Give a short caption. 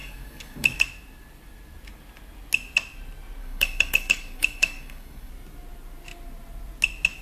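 Sharp clicks, mostly in pairs, each with a brief high-pitched ring.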